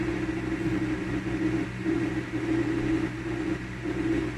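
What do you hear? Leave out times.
Steady machine drone.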